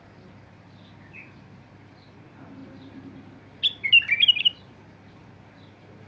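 Caged white-eared bulbul singing one quick phrase of several warbled notes, about three and a half seconds in, after a faint single chirp.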